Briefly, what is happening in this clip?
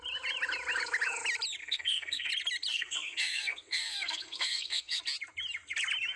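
Several caged songbirds singing and chirping together: a dense, overlapping chorus of high, rapid twitters and trills.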